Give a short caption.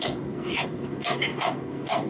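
Chalk striking and scraping on a blackboard as symbols are written.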